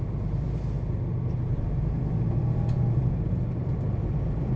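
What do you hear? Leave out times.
Setra S 415 NF city bus's diesel engine and ZF gearbox running under way: a steady low drone that slowly grows louder, with faint rising whines at times.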